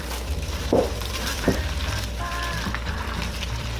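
Wet squelching and crackling of a plastic-gloved hand tossing julienned radish and carrot through thick chili kimchi paste in a stainless steel bowl, with a sharp click about a second in and a softer one shortly after.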